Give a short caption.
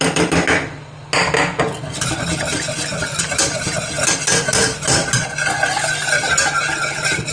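Wire whisk stirring and clinking against a stainless steel saucepan as heavy cream is whisked into a butter, garlic and flour roux.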